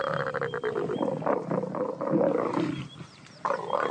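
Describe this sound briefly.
Leopards growling while mating: low pulsing growls through the first part.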